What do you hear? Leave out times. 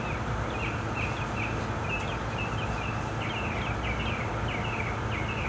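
Several wild birds singing and chirping in short, repeated phrases, over a steady low background rumble.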